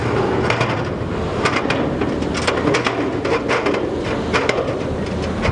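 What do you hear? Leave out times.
Aluminum 24-foot extension ladder knocking and clattering in irregular metallic clanks as a firefighter handles and repositions it at its base, over a steady low hum.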